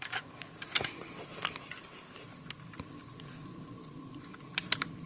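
Scattered crunches and clicks of footsteps on dry pine needles and twigs, with a sharper snap about half a second in and another near the end.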